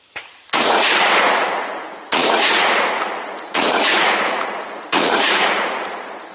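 SDS Titan TTF-12 semi-automatic 12-gauge shotgun fired five times in steady succession, about a second and a half apart, each loud shot trailing off in a long echo; the action cycles every shell on its own. A light click comes just before the first shot.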